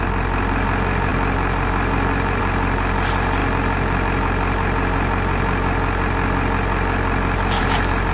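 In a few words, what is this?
truck engine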